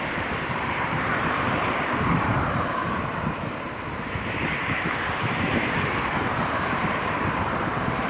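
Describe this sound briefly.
Cars driving past one after another, their tyre and engine noise swelling and fading as each goes by.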